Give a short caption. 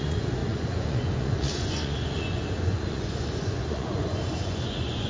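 Steady low rumbling background noise.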